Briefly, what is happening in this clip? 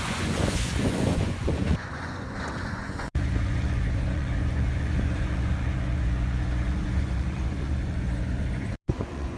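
A vehicle driving on a muddy dirt road, heard in several short clips cut one after another.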